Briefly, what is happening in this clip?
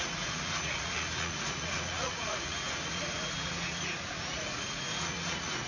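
Power drill boring overhead into the ceiling deck.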